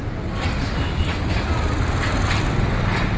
Guizhou Road, Shanghai - Walking through the old neighborhoods
Walking through the old neighborhoods, Traffic Sound, Shopping street sounds, The crowd, Bicycle brake sound, Trumpet, Brakes sound, Footsteps, Bicycle Sound, Motor vehicle sound, Binaural recording, Zoom H6+ Soundman OKM II
Huangpu, Shanghai, China